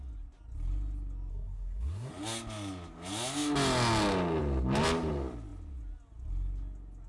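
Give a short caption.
BMW M4 Competition (F82) twin-turbo straight-six revved while standing, through an iPE valved exhaust. Groups of sharp rev blips each rise and fall.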